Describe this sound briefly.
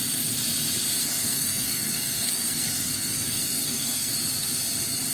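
Bathroom sink tap running, its stream pouring onto the dry soil of a potted plant to water it: a steady hiss.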